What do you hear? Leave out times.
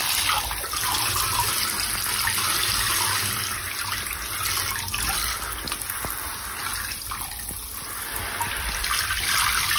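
Handheld shower head spraying water onto wet leather pants and into a partly filled bathtub.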